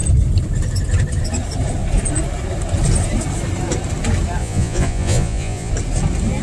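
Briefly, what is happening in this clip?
Engine and running rumble of a moving vehicle heard from on board, with scattered knocks and rattles; the engine note rises and falls a couple of times.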